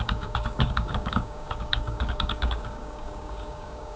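Typing on a computer keyboard: a quick run of key presses that stops about two-thirds of the way through, followed by two quick clicks near the end.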